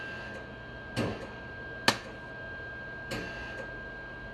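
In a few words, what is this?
welder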